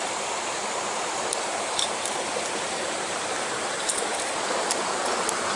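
Steady rushing of a small rocky stream, with a few light, sharp clicks scattered over it.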